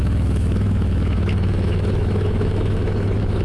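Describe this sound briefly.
2023 Harley-Davidson Low Rider S's Milwaukee-Eight 117 V-twin running under way through Cobra RPT slip-on mufflers, loud and low.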